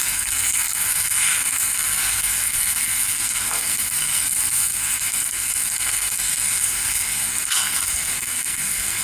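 Keema-stuffed paratha frying in ghee on a hot tawa, just turned onto its second side: a steady sizzle, with one sharp click about seven and a half seconds in.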